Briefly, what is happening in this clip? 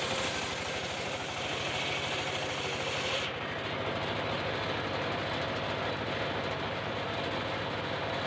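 Homemade circular sawmill running steadily, a dense mechanical drone with a low engine hum.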